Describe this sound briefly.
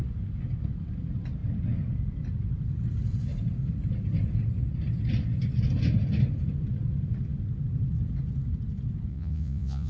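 A steady low rumble.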